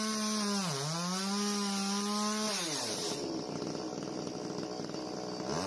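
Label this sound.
chainsaw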